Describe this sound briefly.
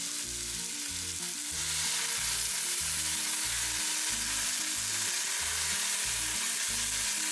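Sliced long green onion and crab sticks sizzling in hot oil in a stainless saucepan.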